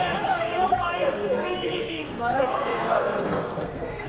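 Speech only: an audience member talks from the crowd, away from the microphone, over background chatter.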